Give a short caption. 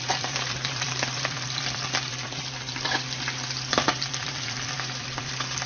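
Hot oil sizzling around whole mackerel frying in a stainless steel pan, with frequent sharp pops and crackles. A steady low hum runs underneath.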